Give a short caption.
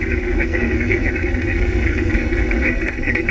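Off-road vehicle's engine running at a fairly steady pitch while driving along a rough dirt track, heard loud and close from an onboard camera, with a constant deep rumble.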